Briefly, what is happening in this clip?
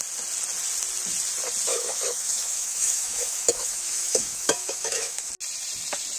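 Sliced onions sizzling in hot oil in a metal kadai, stirred with a metal ladle that scrapes and taps against the pan.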